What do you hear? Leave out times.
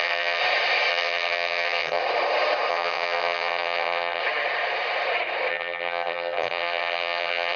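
Realistic TRC-433 CB radio receiving steady band static through its speaker, with the squelch open, as it is stepped up through the channels.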